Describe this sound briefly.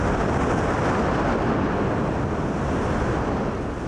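Tofua volcano's active crater vents roaring as they give off gas. A few softer puffs come first.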